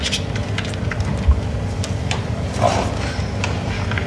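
Scattered light clicks and a soft thump about halfway through as a microphone and its cable are handled and plugged at a laptop, over a steady low hum.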